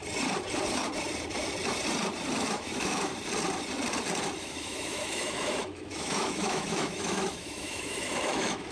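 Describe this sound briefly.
Wood lathe running while a turning tool hollows out the inside of a spinning wooden piece: a continuous scraping cut as shavings spray off, broken by short pauses where the tool eases off.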